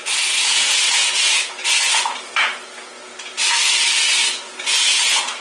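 Spray bottle misting water onto a section of crochet-braid hair in four hissing bursts of about a second each, with a short click near the middle.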